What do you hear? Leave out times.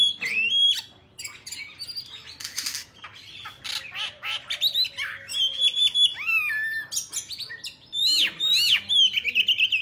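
Oriental magpie-robin singing: loud, varied whistled phrases full of quick rising and falling notes, broken by short pauses and by harsh, scratchy notes.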